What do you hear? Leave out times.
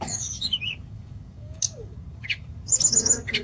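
A caged tledekan gunung, a blue flycatcher, singing: a broken string of sharp high chirps and quick short trills with pauses between phrases.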